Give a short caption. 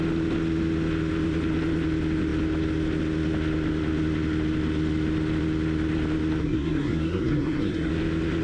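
2022 BMW S 1000 R's inline-four engine running steadily while the motorcycle is ridden along.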